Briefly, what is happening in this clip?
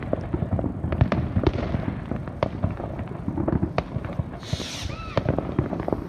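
Fireworks going off all around.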